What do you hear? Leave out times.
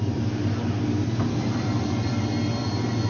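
A 3-axis CNC pipe bending machine running through a bend on steel tube, with a steady mechanical hum.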